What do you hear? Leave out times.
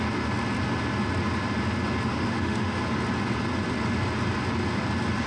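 Gas furnace running with a steady mechanical hum.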